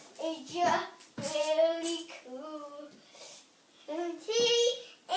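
A five-year-old boy singing unaccompanied, in short phrases with a few held notes and brief pauses between them.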